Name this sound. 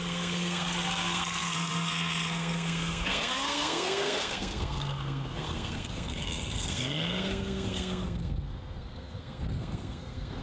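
race car engine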